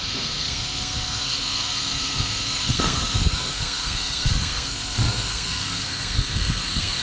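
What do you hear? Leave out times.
Steady hiss of workshop background noise.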